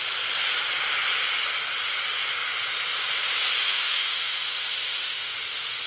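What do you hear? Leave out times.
Hudson steam locomotive R707 hissing steam over a low rumble, with a faint steady hum.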